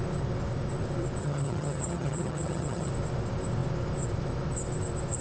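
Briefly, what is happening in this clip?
Recording of supercooled water freezing into fine dendritic ice, pitch-shifted down an octave: a steady hum and hiss from the vacuum-evaporation setup.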